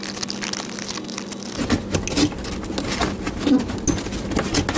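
Corrugated cardboard being cut by hand, a run of irregular crunching, tearing snips as a blade works around a circle in a box lid. They are faint at first and grow louder and closer together about two seconds in.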